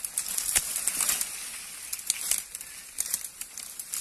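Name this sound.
chopping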